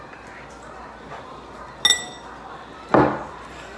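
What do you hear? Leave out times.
Glass mixing bowl knocking on a table as slime is kneaded in it by hand, with a few sharp knocks.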